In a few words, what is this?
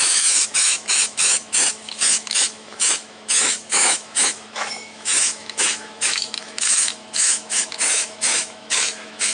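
spray can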